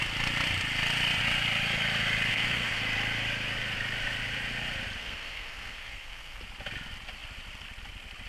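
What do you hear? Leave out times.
Quad (ATV) engines revving hard as the quads plow through a deep, water-filled mud rut, with water and mud splashing.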